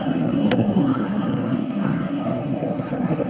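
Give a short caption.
Skymaster F-18 RC jet flying.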